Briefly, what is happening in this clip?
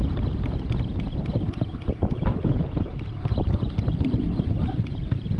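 Wind buffeting an action camera's microphone aboard a small fishing boat at sea: a steady low rumble with scattered knocks and clicks.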